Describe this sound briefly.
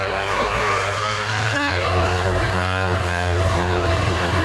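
Several vintage racing snowmobiles running flat out.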